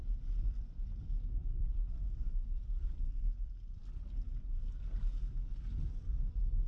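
Wind buffeting the microphone from a moving car's side window, a loud low rumbling rush that swells and drops in gusts, over the car's road noise.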